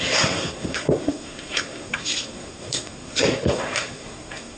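Light clicks and knocks as suspension fork parts are handled and fitted together by hand, with a short rustle at the start. Three sharper knocks stand out: about a second in, near three seconds and shortly after.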